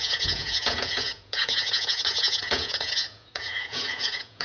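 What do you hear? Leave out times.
A spoon rapidly stirring and beating a thick, foamy soap mixture in a bowl, scraping against the bowl's sides.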